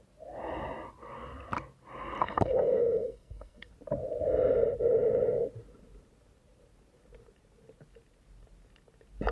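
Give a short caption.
A diver breathing through a snorkel while spearfishing.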